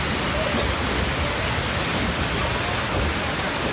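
Steady rushing of water in an amusement-park water ride's artificial rapids and falls, an even hiss with no breaks.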